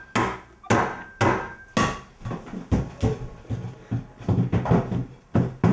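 Sharp, ringing knocks in a steady beat of about two a second. From about four and a half seconds in they give way to faster, denser knocking with a low thud under each hit.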